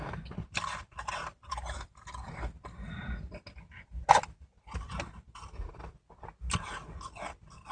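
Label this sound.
ice chewing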